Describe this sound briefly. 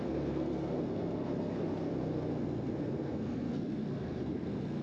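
Harley-Davidson V-twin motorcycle accelerating.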